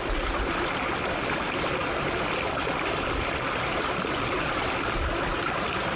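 Water of a small rocky stream running steadily over stones, with a constant faint high-pitched whine over it.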